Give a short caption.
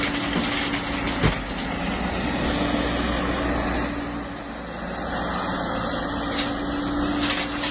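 Caterpillar E120B hydraulic excavator at work: its diesel engine runs steadily under a hum that drops out and comes back several times. Rock and dirt crunch, with scattered sharp knocks, as the bucket digs and dumps.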